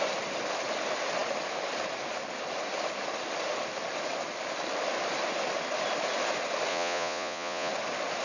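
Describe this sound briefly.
Dome-shaped fountain head with water welling over its rim and pouring in a sheet into a pool, a steady splashing churn of falling water.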